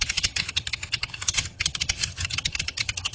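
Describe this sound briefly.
Fast typing on a May Pad macropad fitted with lubed-spring Akko CS Ocean Blue tactile switches in hot-swap sockets, under cherry-profile dye-sub keycaps: a dense clatter of keystrokes.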